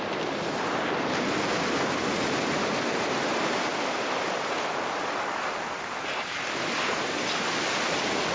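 Ocean surf breaking and washing up the beach: a steady rush of noise that swells and eases slowly.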